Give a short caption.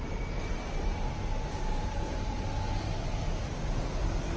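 Steady city street traffic noise with a low rumble.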